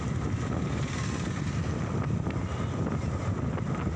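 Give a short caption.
Steady engine and road noise of a motorbike, heard while riding along an open road.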